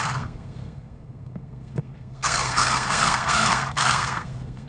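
Screwdriver driving the screws that hold a network daughter card to a Dell PowerEdge R630 server's board, heard as two bursts of scratchy whirring. One ends about half a second in, and the other starts about two and a half seconds in and lasts about two seconds, wavering a few times a second.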